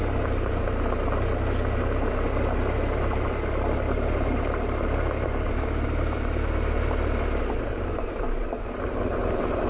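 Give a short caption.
Motorcycle engine running steadily on the move over a gravel road, with loose gravel crackling under the tyres as many small clicks.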